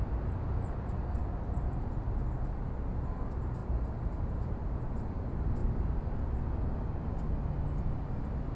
Austin, Lady Bird Lake Trail, Bats
USA, Austin, Texas, Bats, Binaural
TX, USA